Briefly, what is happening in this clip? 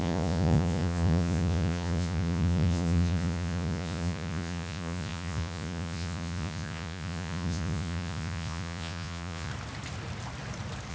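Steady rain falling.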